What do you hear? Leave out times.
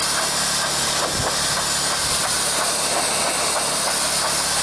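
Low-pressure water spray from a pressure-washer wand hissing steadily onto a barrel-tile roof during a water-only roof cleaning, with a pump engine running steadily underneath.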